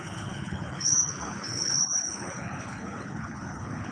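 Street traffic: a steady rumble of passing motor vehicles, with a thin high squeal that slides upward about a second in and lasts roughly a second and a half.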